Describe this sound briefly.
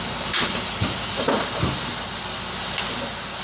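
Hammer knocks on the metal yoke of a truck's propeller-shaft cross joint (universal joint) as the new joint is seated and clipped in.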